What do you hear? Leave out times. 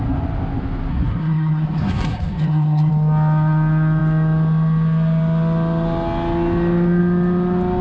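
Porsche Cayman 987.2's flat-six engine, heard from inside the cabin at speed. Its pitch climbs in several long pulls, each broken off by a drop as the car comes off the throttle or changes gear. A steady low road rumble runs underneath.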